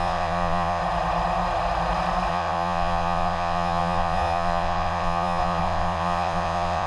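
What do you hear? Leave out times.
Blade 350 QX3 quadcopter's four electric motors and propellers whirring steadily in flight, heard from its onboard camera, their pitch drifting up and down as the throttle changes, over a low rumble.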